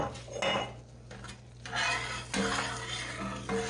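Two sharp clinks of a utensil against a skillet, then from about two seconds in a spoon stirring and scraping thickening gravy around the pan in uneven strokes.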